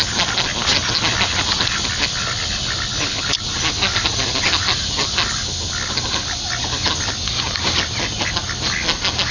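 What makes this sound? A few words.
duck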